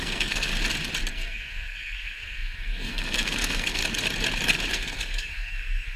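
Many children shaking and banging homemade noisemakers, plastic bottles and tubes filled with loose objects, in a dense, fast, continuous rattling clatter that imitates a mascletà's firecrackers.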